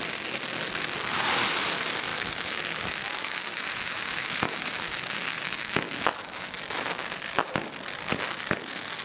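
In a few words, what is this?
fireworks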